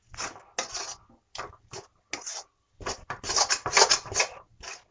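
Metal spatula scraping and stirring a crumbly semolina mixture around a kadhai as its water cooks off. The scrapes come irregularly, a few single strokes at first, then a quicker, louder run of them about three seconds in.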